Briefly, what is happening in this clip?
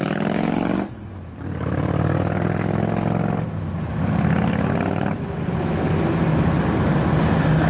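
Supercar engines, from a widebody Audi R8 and Lamborghini Aventadors, accelerating hard one after another. Their pitch climbs through each gear and falls back at every upshift.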